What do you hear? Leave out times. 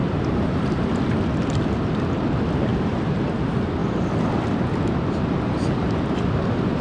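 Steady rushing of river water, an even roar with no let-up in level.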